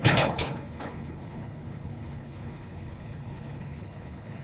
Yainville, France - Yainville ferry
The Yainville ferry, charging cars. At the end, the horses arrive.